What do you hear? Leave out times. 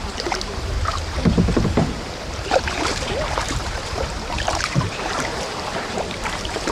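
Kayak paddling on a river.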